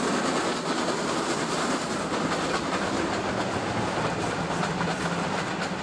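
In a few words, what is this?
steam train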